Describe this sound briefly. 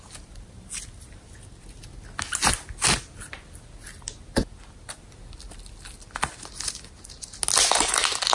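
Glossy slime and soft modelling clay being stretched and pulled apart by hand, giving sticky tearing noises made of many small clicks.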